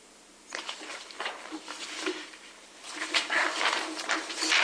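Sheets of paper being shuffled and handled: a run of dry rustles and crinkles that starts about half a second in and grows busier, loudest near the end.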